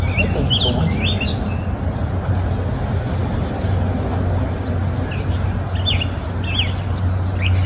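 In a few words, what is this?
bird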